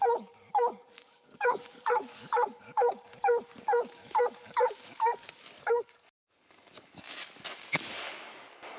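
Coonhound barking treed at a raccoon, a steady run of loud chop barks about two a second with her front paws up on the trunk. The barks stop about five and a half seconds in, giving way to rustling and crashing through dry leaves and brush, with one sharp snap near the end.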